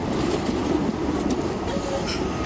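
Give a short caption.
A suburban electric multiple-unit train passes close, its wheels clattering over the rail joints and squealing on the track.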